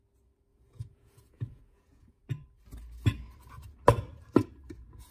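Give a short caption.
A series of sharp knocks and clatter from the wooden case of an old GPO telephone repeater bell as it is handled and its hinged wooden lid is shut.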